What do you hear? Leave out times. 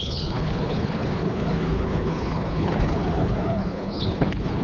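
Rental go-karts running steadily on an indoor track, heard from on board one kart.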